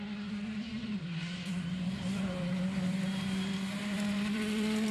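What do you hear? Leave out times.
Four World Rally Championship rally cars in turn, each under hard acceleration, their turbocharged four-cylinder engines revving high and dropping through gear changes, with gravel and tyre noise underneath.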